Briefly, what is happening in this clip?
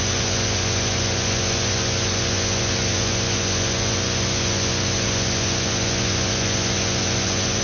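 Steady electrical mains hum with a stack of buzzy overtones over a faint even hiss, plus a thin high steady tone. This is the empty audio track of a transfer of silent archival film.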